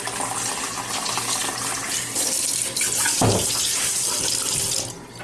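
Kitchen tap running water into a plastic coffee carafe held in a stainless steel sink, a steady splashing hiss with a knock about halfway through. The flow stops about four and a half seconds in, followed by another short knock.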